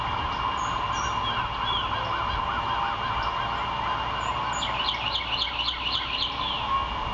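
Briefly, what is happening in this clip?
Wild songbirds singing.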